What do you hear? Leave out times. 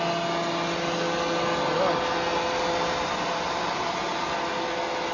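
Corded electric leaf blower running steadily, its motor a steady whine over a rush of air, blowing straight up through a long upright tube.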